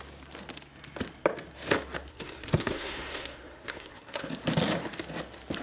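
Utility knife cutting through packing tape and a plastic packing-slip pouch on a cardboard shipping box, with irregular crinkling, scraping and tearing.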